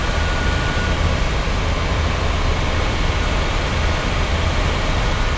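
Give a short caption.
Leyland Tiger bus's Cummins L10 straight-six diesel running steadily at cruising speed, heard from the driver's cab with road and wind noise.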